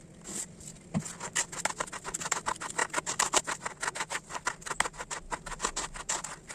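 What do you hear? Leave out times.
Blue silicone spatula scraping and stirring ground biscuit crumbs in a plastic bowl: a rapid run of small scrapes and clicks.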